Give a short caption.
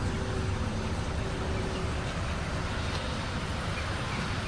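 The 2015 Ford Mondeo's 2.0-litre naturally aspirated inline-four idling steadily, a low even hum.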